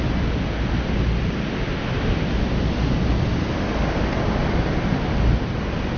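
Strong wind buffeting the microphone in uneven gusts over the steady wash of breaking surf.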